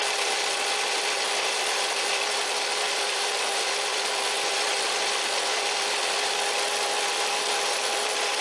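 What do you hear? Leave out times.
Sherline milling machine spindle running steadily while a small drill bores mounting holes in an aluminium crankcase block.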